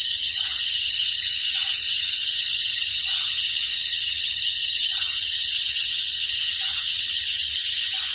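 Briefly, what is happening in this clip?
Steady high-pitched chorus of insects at dusk.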